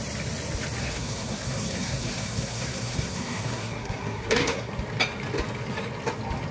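Pot of fish pieces in water heating on a stovetop: a steady hiss and bubble of water coming up to heat. The higher part of the hiss stops about three and a half seconds in, followed by two short knocks.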